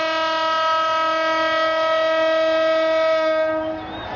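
Diesel locomotive's horn sounding one long, steady blast on a single note, which stops a little less than four seconds in. Rougher sounds, like voices, follow it.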